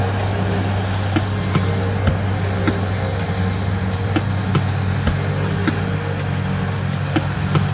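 Motor vehicle engine idling steadily, a constant low hum with short light ticks at regular intervals.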